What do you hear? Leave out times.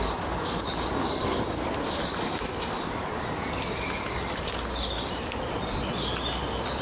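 Outdoor ambience of small birds singing: several bursts of high chirping and twittering over a steady background hiss.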